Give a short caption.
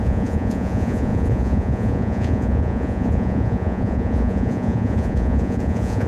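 Steady low hum inside a Tokaido Shinkansen passenger car as the train creeps to a stop, a constant low tone over a rumble, with a few faint clicks.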